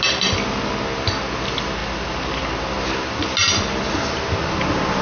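Metal spoon and fork clinking and scraping on ceramic plates while eating, with a few sharp clinks, the loudest about three and a half seconds in.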